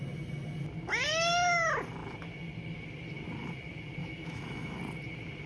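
A British shorthair cat gives one meow about a second in. The meow lasts just under a second and rises then falls in pitch.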